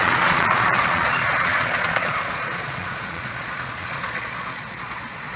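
Miniature railway passenger carriages rolling past on the rails, the wheel noise fading steadily as they move away, with a few clicks over the rail joints.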